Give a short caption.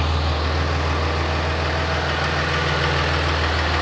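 Ram 3500 dually pickup's engine starting right up and settling into a smooth, steady idle.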